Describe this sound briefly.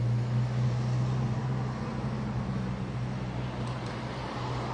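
City street traffic.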